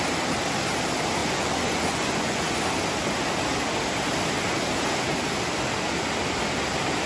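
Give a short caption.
The Alaknanda, a Himalayan mountain river in flood after a night of heavy rain, its silt-laden rapids rushing in a loud, steady roar.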